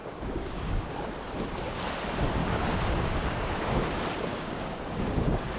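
Rushing river water in a small riffle, splashing against an inflatable kayak's hull, with wind buffeting the microphone; it grows louder within the first second.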